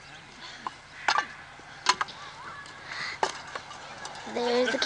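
Wooden sticks knocking against a can and against each other in a stick-and-can field game: a handful of sharp, scattered knocks, the loudest about two seconds in. Voices and laughter come in near the end.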